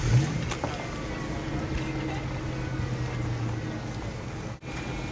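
A motor running steadily with a low, even hum, starting with a brief louder burst just after the beginning.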